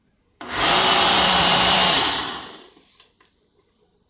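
Ninja Auto-iQ blender motor blending a smoothie of fruit and ice: it starts abruptly about half a second in and runs loud and steady with a low hum. Shortly after two seconds in it winds down and stops as the blend program ends.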